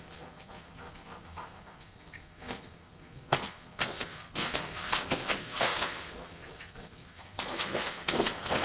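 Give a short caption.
A dog playing in a shallow rainwater puddle on concrete, pawing and nosing a rock along the bottom, with the dog's own small vocal sounds.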